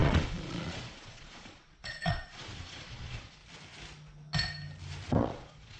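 A plastic bag being handled and shaken, with several dull thumps and three short, ringing clinks.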